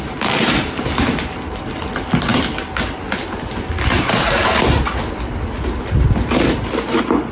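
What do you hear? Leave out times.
Brown packing tape being picked at and torn off a cardboard parcel by hand: a run of short ripping and scraping bursts at uneven intervals, with the cardboard rustling.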